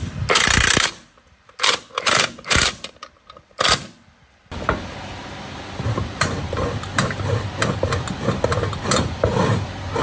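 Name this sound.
rooster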